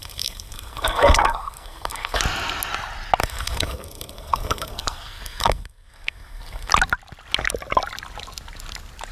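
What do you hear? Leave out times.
Sea water sloshing and splashing against a camera at the waterline, with irregular sharp knocks and a few spells of bubbling.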